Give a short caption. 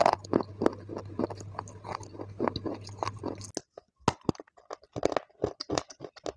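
Close-up crunching and chewing of dry, hard clay sticks: a dense run of sharp, crisp cracks as the clay is bitten and ground between the teeth.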